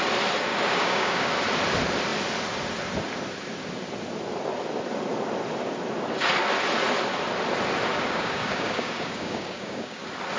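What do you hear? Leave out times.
Sea surf washing and breaking over shoreline rocks, with wind buffeting the microphone. The noise swells and eases with the waves.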